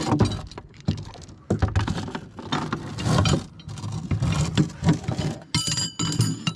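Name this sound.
anchor chain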